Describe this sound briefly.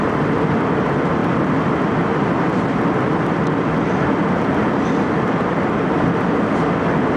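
Steady cabin noise of an Airbus A320-family jet airliner in cruise: the even rush of engines and airflow heard from inside the passenger cabin, with a faint low hum running under it.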